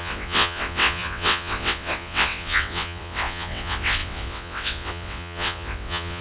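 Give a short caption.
A person chewing and crunching food close to the microphone, a dense run of small sharp crunches and mouth clicks.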